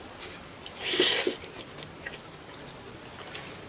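A person eating noodles, with chewing sounds and one louder, noisy half-second sound about a second in.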